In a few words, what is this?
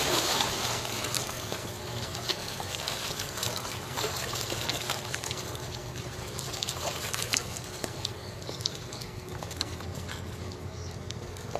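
water lapping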